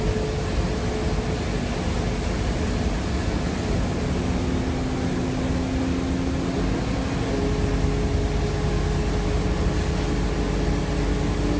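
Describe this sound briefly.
Scania K230UB Euro V single-deck bus under way, heard from inside the passenger cabin.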